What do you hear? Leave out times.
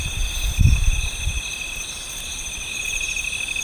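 Night insect chorus: crickets trilling steadily at several high pitches at once. Low rumbles come and go underneath.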